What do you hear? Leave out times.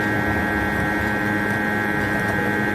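Steady electrical hum with a fixed whine from a hot-air rework station blowing on a phone circuit board, set to half heat to soften the underfill paste around the chip.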